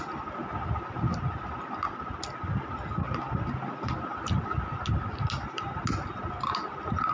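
Close-up chewing and crunching of a hard, brittle piece of broken clay saucer: irregular sharp cracks and clicks mixed with low chewing thumps.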